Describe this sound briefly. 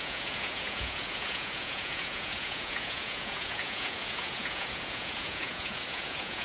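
Steady rain falling on a roof and running off its wooden edge, a continuous even hiss with no break.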